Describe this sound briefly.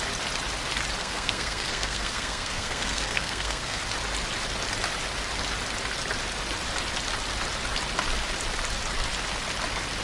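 Steady rain falling on a surface: an even hiss with scattered drop ticks and a low rumble underneath, unchanging throughout.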